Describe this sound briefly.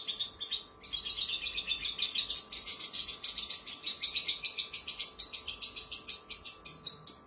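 Horsfield's bush lark (branjangan, Mirafra javanica) singing a long, unbroken chatter of very fast repeated high notes that swoop up and down in pitch.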